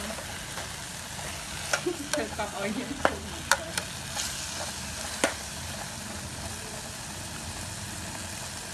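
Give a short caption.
Metal spoon stirring a wet mix of mushrooms, spinach and minced meat in a pan over a steady sizzle, with sharp scrapes and taps of the spoon against the pan in bursts.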